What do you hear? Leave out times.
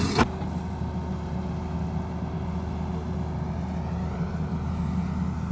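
Tata Hitachi crawler excavator's diesel engine running steadily under load while the bucket digs into a rocky slope, with repeated crashes and scrapes of rock and earth.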